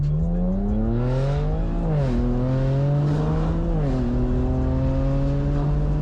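BMW 335i's twin-turbo N54 inline-six, fitted with Dynamic Autowerx Stage 4 turbos, accelerating from a stop, heard from inside the cabin. The engine pitch climbs, drops at an upshift about two seconds in, climbs again, drops at a second upshift about four seconds in, then holds nearly steady.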